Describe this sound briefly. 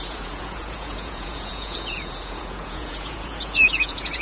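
Cicadas: a steady, high-pitched insect drone.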